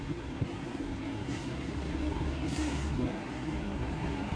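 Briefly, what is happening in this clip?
Railway locomotive running with a steady engine hum that grows slowly louder, broken by several short hisses.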